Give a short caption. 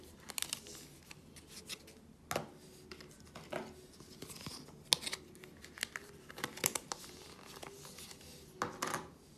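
Soft air-dry clay being squeezed and pulled apart by hand: a run of irregular, sticky crackles and small snaps, some louder than others.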